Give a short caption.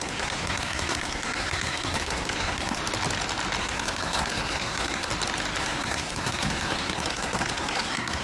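HO scale model trains running on KATO Unitrack, their metal wheels clicking and rattling steadily over the rails.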